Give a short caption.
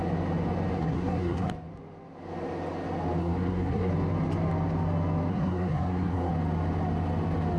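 Timberpro TL745C feller buncher running under work with its 24-inch hot saw head.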